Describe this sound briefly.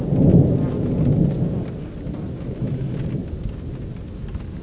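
Rolling anvil thunder from a thunderstorm.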